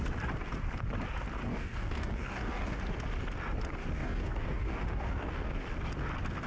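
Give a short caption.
Mountain bike descending a rocky dirt trail at speed: tyres rolling and crunching over dirt and stones, the bike rattling with many small knocks over the bumps, and wind rumbling on the microphone.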